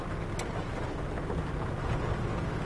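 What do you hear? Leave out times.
The 2016 Zotye T600 Turbo's turbocharged four-cylinder engine, parked and heard from inside the cabin.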